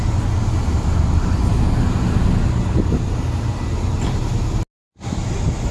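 Steady low rumbling noise that cuts to silence for a moment about four and a half seconds in.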